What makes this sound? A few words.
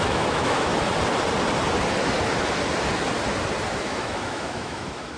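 ocean waves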